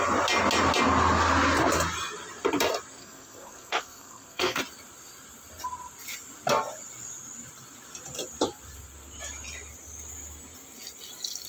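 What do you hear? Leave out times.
Water poured from a kettle into an aluminium pot of cabbage leaves, mixed with short knocks and clinks of the kettle and pot.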